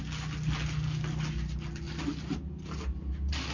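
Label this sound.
fabric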